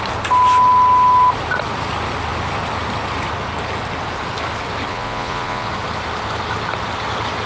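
A two-way radio gives a steady, single-pitched beep lasting about a second, followed by a short blip. After that there is only a steady hiss with a low hum.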